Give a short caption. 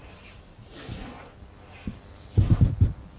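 Rubbing and rustling of a camera being handled.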